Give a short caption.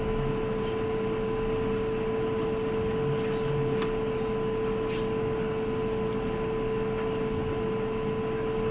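A steady, even hum.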